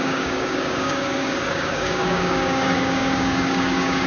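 Steady mechanical hum of running machine-shop equipment, a drone made of several steady tones, with a lower tone joining about two seconds in.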